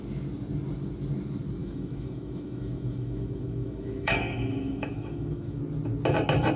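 Tombow Mono Zero pen eraser rubbing lightly over graphite-shaded paper, lifting only a little graphite. It is faint, with a short squeak a little past halfway and a run of short squeaks near the end.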